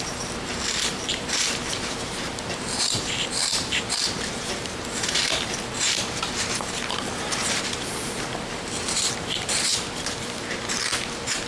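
Whittling knife slicing chips off a small wooden block: about a dozen short, crisp cuts at irregular intervals.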